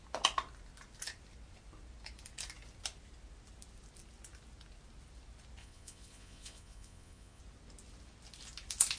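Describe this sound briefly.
Pink glitter slime squeezed out of a soft plastic container and pulled and squished by hand: a few short, sharp sticky squishes.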